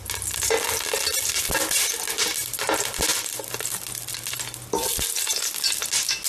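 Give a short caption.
Melted Dalda (vanaspati fat) sizzling in a steel pan, with sharp clicks and knocks of a utensil against the pan.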